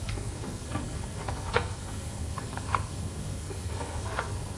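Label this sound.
knocks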